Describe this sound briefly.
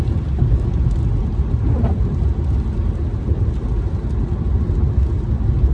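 Steady low rumble of a car driving on a wet freeway, heard from inside the cabin: tyre and road noise with the engine underneath.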